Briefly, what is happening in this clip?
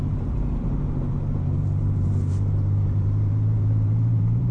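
Twin-turbo Nissan 300ZX's 3.0-litre V6 heard from inside the cabin, accelerating through the gears with a manual gearbox. Its note climbs, drops at each upshift and climbs again.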